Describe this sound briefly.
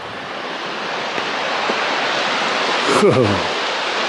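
Steady rushing of a river running over rocks in the canyon below.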